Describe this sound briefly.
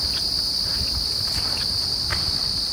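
Chorus of insects in the woods.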